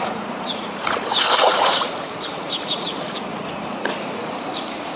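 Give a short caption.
Water splashing at the pond surface in short bursts.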